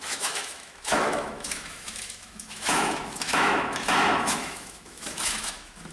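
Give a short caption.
A run of about ten loud, irregularly spaced thuds and knocks, each trailing off into a rough scrape or rattle, in a crumbling old building.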